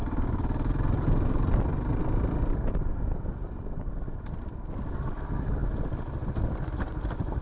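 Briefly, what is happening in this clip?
Off-road motorcycle engine running along a rough dirt trail under changing throttle.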